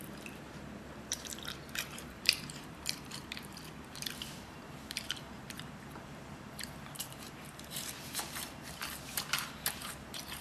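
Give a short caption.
Close-miked sounds of a person chewing and biting food, with irregular small crunchy clicks, over a steady low hum.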